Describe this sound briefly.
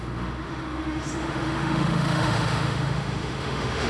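Outdoor background: a steady low motor hum.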